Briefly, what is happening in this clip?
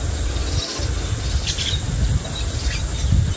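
Outdoor ambience at a pond's edge: a steady low rumble.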